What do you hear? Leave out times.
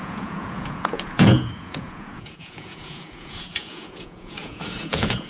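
Irregular knocks, clicks and scraping from objects being handled.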